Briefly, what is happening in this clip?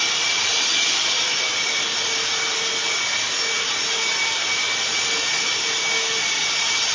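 Handheld electric drywall sander with a dust-extraction hose, its motor and suction fan running steadily as the sanding pad works across a wall. A constant whirring hiss carries a steady high whine.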